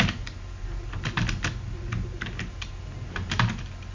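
Typing on a computer keyboard: irregular runs of key clicks, with a louder keystroke near the start and another shortly before the end, over a low steady hum.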